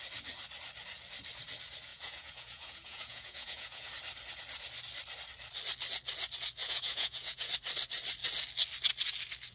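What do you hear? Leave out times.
Long fingernails tapping and scratching rapidly on plastic Downy scent-booster bottles.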